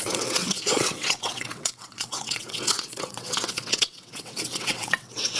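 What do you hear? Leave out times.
Close-miked eating of sauce-coated fried chicken: biting and chewing with irregular crunches and crackles.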